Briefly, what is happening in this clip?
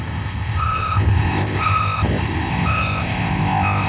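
Ensign YX667 wheel loader backing up.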